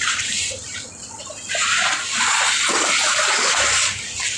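Rustling and scraping of a stroller's fabric seat cover being pulled and tucked onto its frame, loudest for a couple of seconds from about two seconds in.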